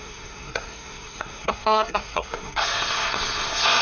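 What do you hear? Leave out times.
1965 Magnavox transistor radio tuned across the FM band between stations.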